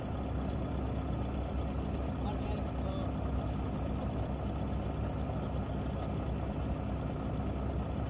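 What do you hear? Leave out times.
Heavy diesel engine idling steadily.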